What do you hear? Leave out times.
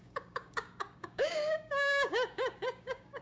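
A woman laughing: a few short breathy snickers.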